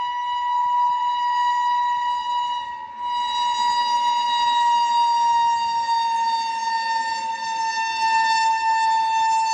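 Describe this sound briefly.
A WAG-9 electric locomotive's horn sounds one long, loud blast.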